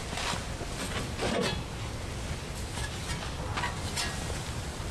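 A few light, scattered knocks and rustles as a removed truck bumper part is picked up and handled.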